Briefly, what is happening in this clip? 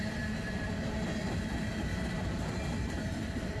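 Freight train hopper cars rolling past close by: a steady, loud rumble of steel wheels on rail.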